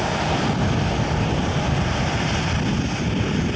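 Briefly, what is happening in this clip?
Airbus A321 with CFM56 turbofan engines running at low taxi power: a steady jet roar with a hum, slowly growing louder as the airliner rolls closer.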